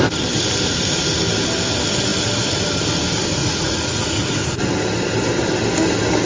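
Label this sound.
steak sizzling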